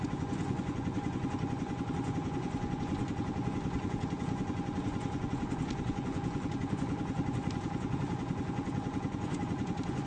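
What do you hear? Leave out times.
Portable concrete mixer running steadily as it mixes concrete, its engine holding an even, unchanging pitch.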